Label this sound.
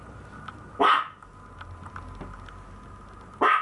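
puppy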